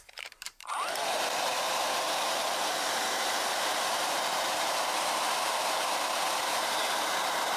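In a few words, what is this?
hair dryer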